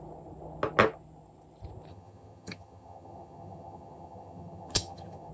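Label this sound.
nail polish bottle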